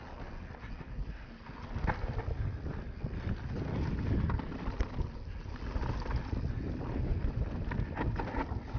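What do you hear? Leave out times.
Mountain bike running fast down a dry dirt trail: wind buffeting the camera microphone over the rumble of the tyres, with the bike rattling and clattering over bumps and rough ground. The noise swells and dips with speed and terrain.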